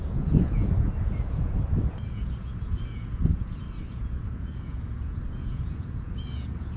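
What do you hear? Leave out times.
Two golf drives off the tee, each a single sharp crack of a driver striking the ball.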